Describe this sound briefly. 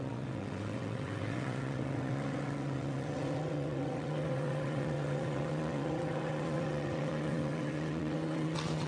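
Engine of a lifted mud truck running steadily at idle, its deep pitch wavering only slightly.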